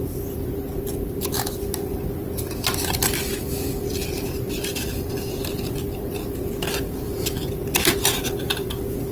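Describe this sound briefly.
Thin Kent paper strips being bent and slotted together by hand: paper rustling and scraping.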